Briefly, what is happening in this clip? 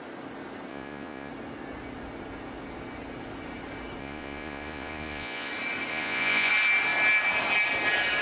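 Twin-turbofan business jet taking off.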